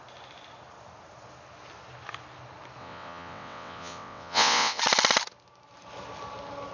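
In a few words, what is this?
airsoft rifle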